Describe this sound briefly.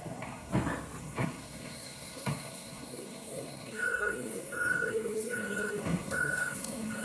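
Excavator running with a steady hum.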